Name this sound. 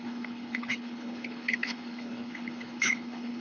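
angle grinder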